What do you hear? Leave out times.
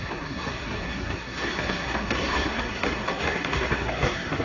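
Passenger train car rolling along the track: a steady rumble with wind and wheel clicks over the rail joints.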